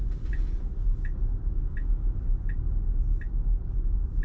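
Steady road and tyre rumble inside a Tesla Model Y cabin, with the turn-signal indicator ticking evenly about every three-quarters of a second.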